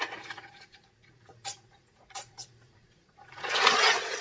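A person drinking from a glass mug: faint gulps and a few small mouth clicks while swallowing, then a breathy exhale about three and a half seconds in as the mug comes down.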